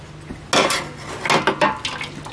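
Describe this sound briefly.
Metal ladle clinking against a metal cooking pot and bowl as boiled meat on the bone is lifted out. About five sharp clinks.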